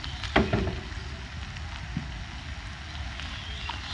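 Chopped liver sizzling in a nonstick frying pan while its released water cooks off, as a silicone spatula presses and stirs it. There is one sharper tap of the spatula on the pan about half a second in.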